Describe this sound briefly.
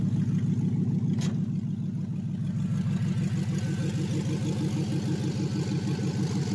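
A junkyard 5.3-litre LS V8 (Vortec 5300), swapped into a G-body Cutlass, idling steadily.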